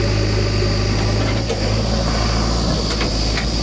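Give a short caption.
Diesel engines of a JCB backhoe loader and a tractor running steadily at idle.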